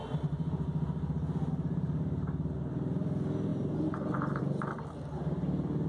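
An engine running steadily with a low, pulsing rumble, with a brief cluster of higher clicks about four seconds in.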